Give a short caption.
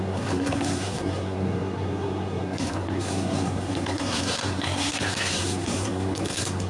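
Nylon jacket fabric and a plastic product packet rustling and crinkling as they are handled, in scattered bursts over a steady low hum.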